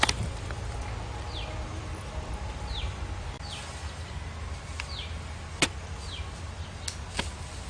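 Woodland ambience: a steady low rumble, a short downward-falling whistled call repeated about five times in the first half, typical of a small bird, and a few sharp clicks or snaps, one near the start and others in the second half.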